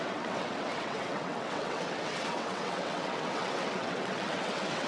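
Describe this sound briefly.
Steady rush of water and wind on the microphone from a boat under way.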